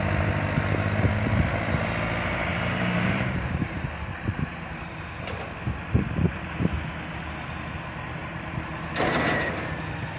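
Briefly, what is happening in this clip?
Farm tractor engines running while hauling a trailer of chopped maize, the pitch shifting as the revs change.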